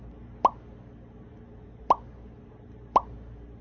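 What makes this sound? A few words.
plop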